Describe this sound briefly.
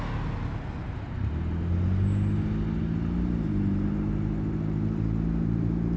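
Motor vehicle engines running nearby.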